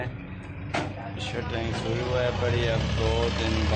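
A man talking over a low engine drone that grows louder in the second half, with one sharp knock about a second in.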